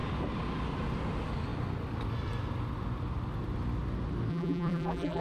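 Motorcycle engine running steadily while riding, with road noise. A man's voice calls out near the end.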